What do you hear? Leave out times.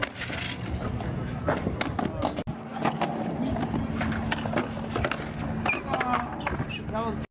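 Skateboard wheels rolling on concrete, with repeated sharp clacks of boards hitting and grinding along a concrete ledge.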